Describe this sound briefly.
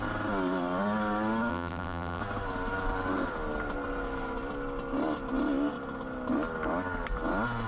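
Suzuki RM125 single-cylinder two-stroke dirt bike engine being ridden on a trail, revving up and dropping back over and over so its pitch keeps rising and falling, with a few short drops off the throttle.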